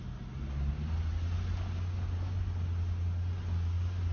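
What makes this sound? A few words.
car engine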